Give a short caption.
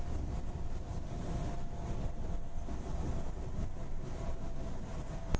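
Cabin noise of a Volvo B11R coach cruising at highway speed: a loud, steady rumble of engine, tyres and road, heaviest in the low end, with a faint wavering whine above it.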